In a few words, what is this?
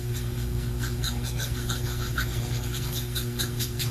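paintbrush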